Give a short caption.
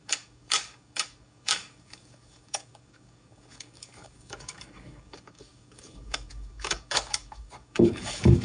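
Sharp mechanical clicks from a Kiev-15 TEE SLR camera and its Helios-81 Automat lens as the dials and lens rings are turned and the lens is worked off its mount.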